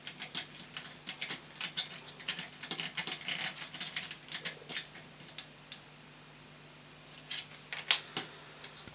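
Small clicks and light scrapes of tweezers and a tiny cap head bolt being worked into a 3D-printed plastic model chassis, with one sharper click near the end.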